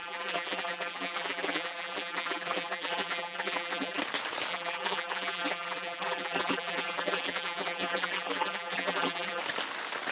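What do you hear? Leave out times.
Steady rain falling on the tent fabric overhead.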